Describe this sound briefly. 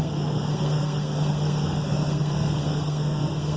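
Steady low droning hum of ship engines over a constant rushing noise.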